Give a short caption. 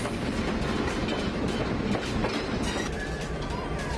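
Passenger train rolling along the track: a steady rumble and rattle of the cars, with wheels clicking over the rail joints.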